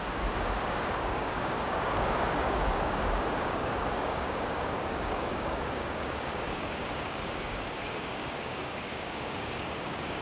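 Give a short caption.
Heavy rain and thunder.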